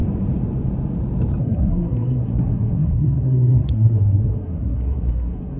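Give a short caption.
Car driving slowly, heard from inside the cabin: a steady low rumble of engine and tyres.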